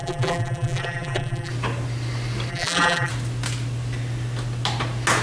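Plastic push-type retainer clips being pressed into the top of a Honda Civic grille. There are a few faint clicks and one louder snap about two and a half seconds in as a clip's center pin is pushed down to lock it. A steady low hum runs underneath.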